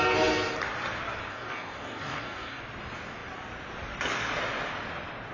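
Ice rink goal horn sounding loud and steady, cutting off about half a second in. After it, a noisy arena background of crowd and skating sounds, which jumps suddenly louder about three and a half seconds in.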